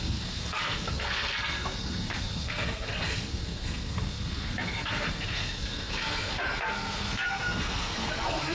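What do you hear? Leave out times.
Coal being shovelled into a steam boiler's furnace.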